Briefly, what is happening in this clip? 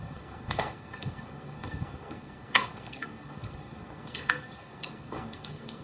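Scattered light clicks and taps of wiring being handled and spade terminals pushed onto a motorcycle loud horn's terminals.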